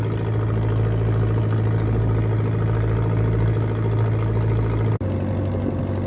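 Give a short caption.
Small wooden fishing boat's engine running steadily under way, a constant low hum.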